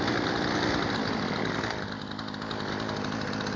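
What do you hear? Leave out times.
Two two-stroke chainsaws, a Chinese 3800 saw and a Husqvarna, idling together with a steady, fast engine buzz.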